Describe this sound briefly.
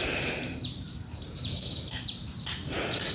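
Footsteps and rustling outdoors, with irregular clicks and crackles close to the microphone.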